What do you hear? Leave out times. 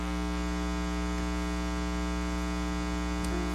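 Steady electrical mains hum.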